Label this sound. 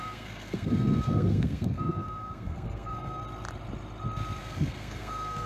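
backup alarm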